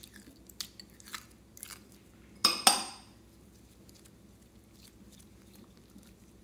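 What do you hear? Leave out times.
Handling noises of hard plastic bowls and containers.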